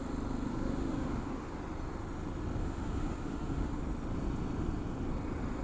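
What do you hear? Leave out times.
A BMW F 700 GS motorcycle ridden at a steady pace, its parallel-twin engine running under a constant rush of noise.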